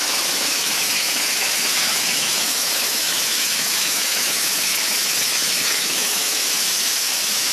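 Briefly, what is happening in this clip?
A steam cleaner's wand jets high-pressure steam onto a car's body.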